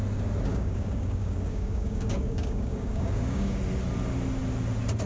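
1953 Studebaker 3/4-ton pickup's six-cylinder engine running with a steady low drone as the truck drives along, heard from inside the cab. A couple of light clicks sound partway through.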